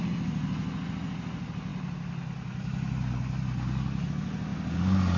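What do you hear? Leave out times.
Nissan Patrol 4x4's engine revving up and down as it churns through deep mud.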